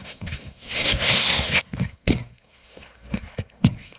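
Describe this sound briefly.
A hand mixing and kneading flour and water into a stiff dough in a bamboo bowl: irregular knocks of hand and dough against the bowl, with squelches and longer scraping, rubbing stretches as the dough is pressed and dragged around the bowl.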